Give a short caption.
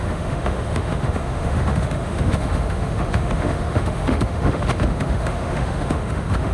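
Freightliner Cascadia semi truck at highway speed, heard inside the cab: a steady rumble of road and wind noise with frequent rattles and knocks.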